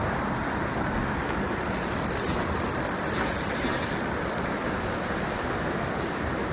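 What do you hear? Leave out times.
Steady rush of creek water flowing over a low dam.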